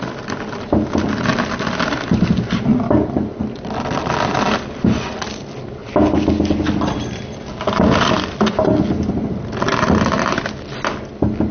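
Plastic mesh pot scrubbers crinkling and crackling as a hot chef's knife is pressed down through them, melting them apart, with a few sharp clicks and knocks along the way.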